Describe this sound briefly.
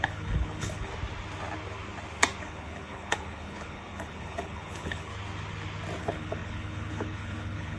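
Irregular small clicks and taps of a screwdriver working against the plastic housing and parts of a Zelmer Solaris Twix vacuum cleaner, a few sharper than the rest, over a steady low hum.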